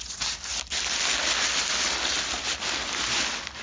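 The folded fabric of an airblown inflatable rustling and crinkling as it is handled and pulled out of a cardboard box, a continuous rustle from about a second in.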